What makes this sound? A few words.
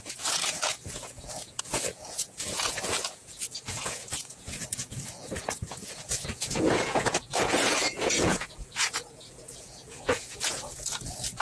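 knife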